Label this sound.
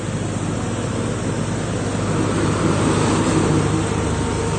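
excavator engine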